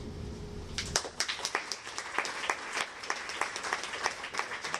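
Audience applauding, with separate hand claps, starting about a second in.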